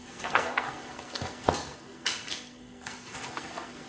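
Paper rustling and swishing in several short strokes as the glossy pages of a sticker album are turned and handled, with a light sharp tap about one and a half seconds in.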